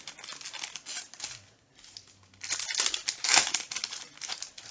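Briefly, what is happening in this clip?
Trading card pack wrappers being torn open and crinkled by hand, in repeated short rustling bursts with brief pauses between.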